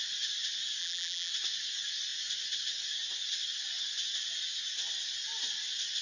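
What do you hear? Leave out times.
A steady insect chorus: a shrill, unbroken drone holding one pitch throughout.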